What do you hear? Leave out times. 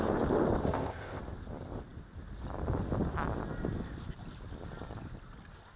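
Wind buffeting the microphone.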